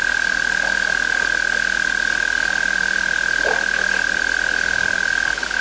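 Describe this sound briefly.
Dense, unbroken frog chorus at a waterhole, a steady high-pitched drone.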